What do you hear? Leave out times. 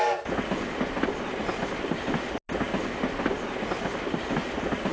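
Dubbed-in sound of a full-size train running, a steady clickety-clack of wheels over the rails.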